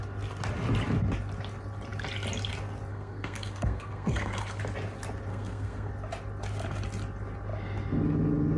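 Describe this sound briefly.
Wet splashing, dripping and small clicks of freshly churned butter clumps and buttermilk being worked with an electric hand mixer's beaters in a plastic basin, over a faint steady low hum.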